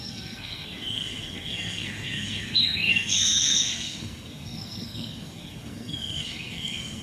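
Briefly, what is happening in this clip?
Outdoor birdsong.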